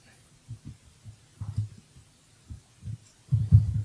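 Typing on a laptop keyboard: a string of short, dull, irregular thumps that come quicker and louder near the end.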